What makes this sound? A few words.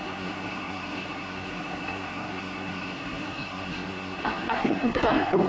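hand tools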